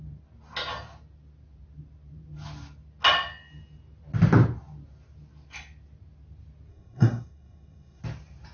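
Metal tools and parts knocking and clicking against a string trimmer's gear head and four-tooth steel blade while the blade is being fitted, about eight separate knocks spread out, one with a short metallic ring about three and a half seconds in.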